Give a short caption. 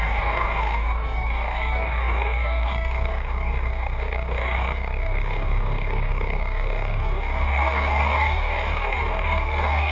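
Go-kart engine running steadily at speed with wind rush, its low note shifting a few times but never clearly revving up or down.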